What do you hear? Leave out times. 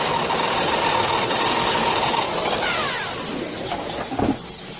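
Drum drain-cleaning machine running, its motor and spinning cable drum making a steady mechanical whirr as the cable is fed into a clogged drain stack.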